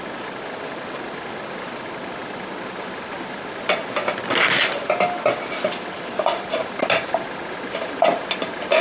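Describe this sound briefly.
Stainless-steel pots and a small metal bowl clinking and knocking together on a table as a pot is lifted and tipped over the bowl.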